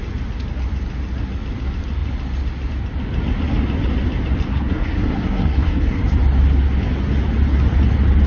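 Road traffic dominated by the low engine rumble of a heavy vehicle, likely a garbage compactor truck, running close by. It grows louder from about a third of the way in.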